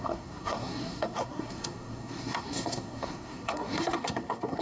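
Hooked pry bar (lady slipper) scraping and clicking against a carbon-seized EGR valve on a 6.0 L Powerstroke diesel as it is worked back and forth to break it free. The metal clicks and knocks are irregular and come thicker and louder in the last second or so.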